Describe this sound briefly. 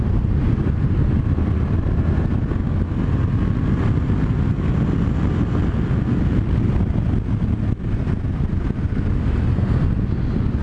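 Yamaha MT-07 Tracer's 689 cc parallel-twin engine running under way at road speed, mixed with heavy wind rush on the helmet-mounted microphone. The engine note drifts a little as the revs change.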